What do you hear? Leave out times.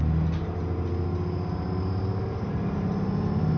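City bus engine idling with a steady hum, heard from inside the bus.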